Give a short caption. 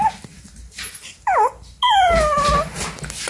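Chihuahua puppy whimpering: many short, high squeaks and yips throughout, with a few longer whines that fall in pitch.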